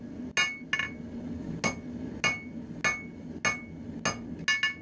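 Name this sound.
hammer on anvil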